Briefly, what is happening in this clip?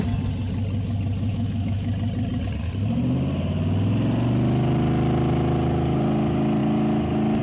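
Freshly rebuilt Volvo Penta 5.7 V8 marine engine running on a test stand.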